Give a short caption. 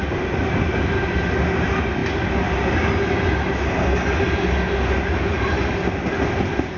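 Coal hopper cars of a freight train rolling past close by.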